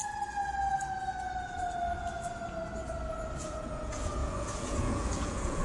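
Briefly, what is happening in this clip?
Emergency-vehicle siren wailing.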